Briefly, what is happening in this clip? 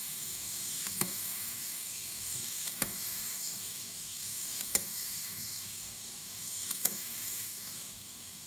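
Clockwork motor of a small plastic wind-up frog toy running with a steady high whirring hiss.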